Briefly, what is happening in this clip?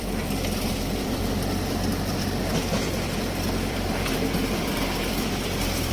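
Backhoe engine running steadily, with a few brief knocks mixed in.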